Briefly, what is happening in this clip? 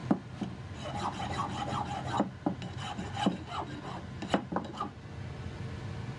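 A steel hand file rasping across a Japanese kanna (plane) blade braced on a wooden block. The file goes in several runs of quick strokes with short pauses between them.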